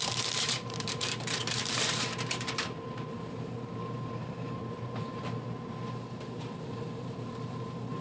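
Plastic wrapping on a refrigerated rolled pie crust crinkling and crackling as it is pulled off, stopping about two and a half seconds in. A steady appliance hum with a faint constant tone runs underneath and is left on its own after that.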